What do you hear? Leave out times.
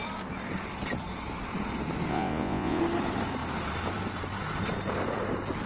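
Ashok Leyland tipper truck's diesel engine running as the truck manoeuvres.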